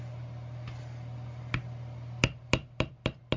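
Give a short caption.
Mallet striking a metal leather stamping tool, pressing a border pattern into tooling leather.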